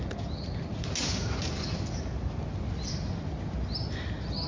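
Small birds chirping in short, high calls repeated every second or so over low background noise, with one sharp click about a second in.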